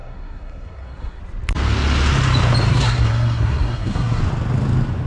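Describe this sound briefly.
A motor vehicle's engine running close by.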